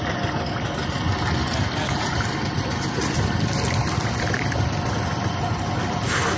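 A car wading slowly through floodwater: a steady engine hum mixed with the wash of water around it.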